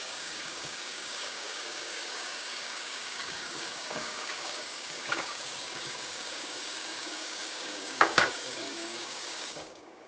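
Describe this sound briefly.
Water running steadily from a kitchen tap.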